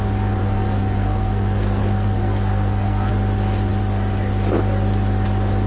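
Steady low electrical hum with a faint high tone over it, the background noise of the recording setup. A brief soft sound comes about four and a half seconds in.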